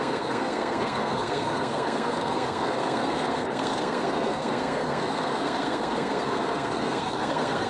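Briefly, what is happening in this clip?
Steady, unchanging rushing noise of a subliminal masking track.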